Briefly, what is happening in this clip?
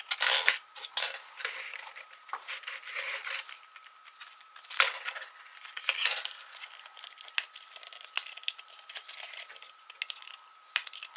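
Unboxing handling noises: paper rustling, scissors snipping packaging off a plastic smart cube, and scattered clicks and taps of plastic and cardboard.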